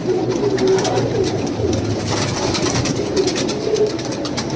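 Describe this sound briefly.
Many domestic pigeons cooing at once, a continuous overlapping burble.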